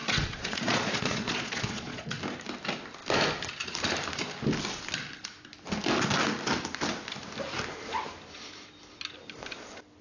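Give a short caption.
Plastic wrap and packing tape being torn off a cardboard box and the box pulled open: crinkling, ripping and rustling in irregular bursts with short pauses.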